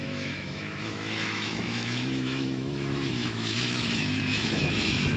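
Off-road motorcycle engine running, a steady drone whose pitch rises a little about halfway through and then settles back.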